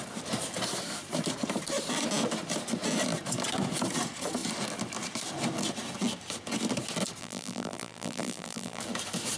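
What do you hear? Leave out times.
A new pleated cabin filter being worked by hand into its plastic housing: plastic rubbing and scraping with many irregular sharp clicks and knocks.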